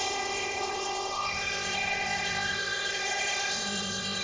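CNC router spindle running while a small end mill cuts a groove through a sheet of brass for a clock wheel blank. A steady, high whine of several tones, with a lower tone that steps in pitch a few times.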